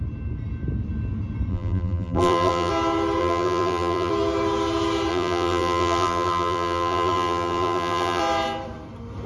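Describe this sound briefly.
Multi-chime horn of a BNSF diesel locomotive sounding the grade-crossing signal.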